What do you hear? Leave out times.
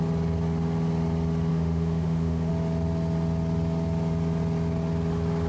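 Cessna 150's four-cylinder Continental O-200 engine and propeller going to full takeoff power, heard from inside the cabin.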